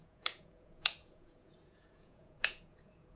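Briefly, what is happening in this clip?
Plastic clips of a PinePhone's frame snapping into place as the part is pressed down.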